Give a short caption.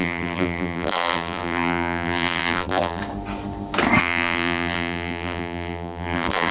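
Hands scattering yellow bell pepper pieces onto salad greens in a steel baking tray: soft rustling in short spells.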